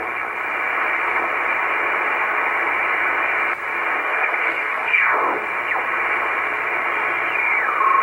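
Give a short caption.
Icom shortwave communications receiver in upper sideband mode giving out steady band-noise hiss while it is tuned up through the 11 MHz band.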